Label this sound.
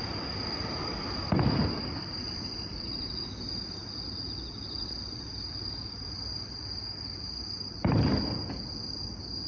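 fireworks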